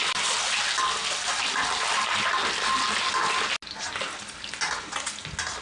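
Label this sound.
frying eggs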